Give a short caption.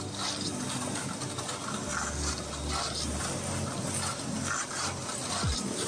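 Electric pan mixer with a 120 cm steel pan running, a steady motor hum under its rotating paddles scraping and churning damp sand-and-cement block mix, with irregular gritty clinks.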